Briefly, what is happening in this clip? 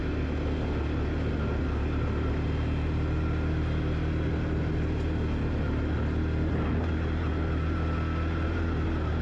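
Quad (ATV) engine running at a steady, moderate pace while riding, with an even drone that does not rise or fall.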